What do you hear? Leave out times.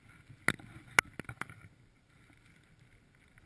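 Skiing through deep powder snow: snow rushing under the skis and wind on the microphone, with sharp clacks of skis and poles scattered throughout.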